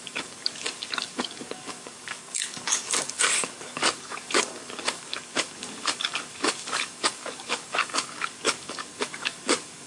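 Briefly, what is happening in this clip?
Close-miked chewing and crunching of papaya salad with crisp raw vegetables.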